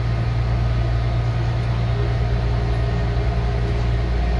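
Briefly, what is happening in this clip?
Taichung Metro Green Line train running along the track, heard from inside the car: a steady low rumble and hum.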